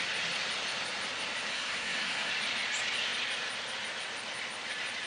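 Amtrak passenger train rolling away along the track, a steady noise of wheels on rails from its departing cars.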